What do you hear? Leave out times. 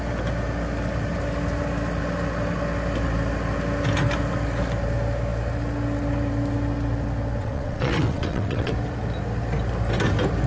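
Komatsu mini excavator's diesel engine running steadily with a steady whine, while the bucket digs soil and rubble, giving occasional sharp knocks.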